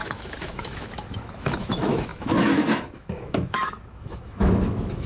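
Objects being handled and shifted in a cardboard box of old glass bottles and tins: rustling cardboard with irregular clicks and knocks, and a heavier thump about four and a half seconds in.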